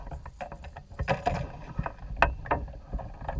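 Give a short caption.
Irregular knocks, clicks and rustling from a caught sunfish being unhooked and handled in a kayak, with bumps against the hull. The handling is busiest in short spells.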